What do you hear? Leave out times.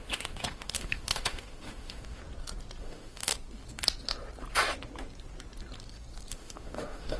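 Cooked crayfish shells cracking and being pulled apart by hand, close to the microphone, with crunching and wet chewing as the meat is eaten. It is a dense run of sharp little cracks and clicks.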